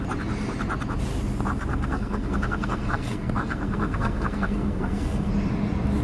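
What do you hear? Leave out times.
A euro coin scraping the coating off a paper lottery scratch card in quick back-and-forth strokes, coming in several short runs with brief pauses between them.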